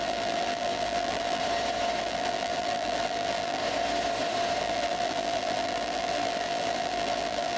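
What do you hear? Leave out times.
Small CNC lathe turning a steel axle under flood coolant: the spindle and cut run with a steady pitched whine over the hiss of spraying coolant, unchanging throughout.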